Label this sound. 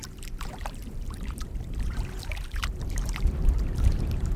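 wind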